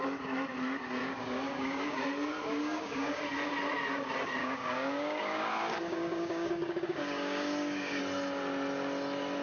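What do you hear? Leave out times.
BMW E30 and E36 engines held at high revs during burnouts, with the rear tyres spinning on asphalt. The revs waver and hold, and the pitch and level jump abruptly a few times.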